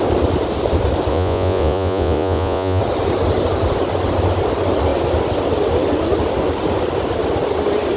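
Ocean surf breaking, a steady wash of noise with a low, uneven rumble underneath.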